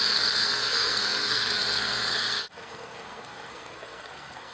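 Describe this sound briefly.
Water splashing and spilling through a copper-pipe fountain sculpture with water wheels, loud and steady.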